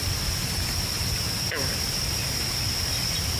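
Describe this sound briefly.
Birds and frogs calling around a pond.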